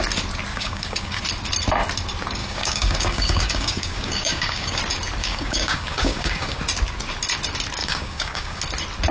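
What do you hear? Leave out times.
A group of cats eating from metal bowls: many small irregular clicks, crunches and clinks of teeth and food against the steel.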